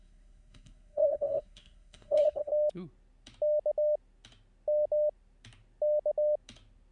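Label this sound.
Morse code tone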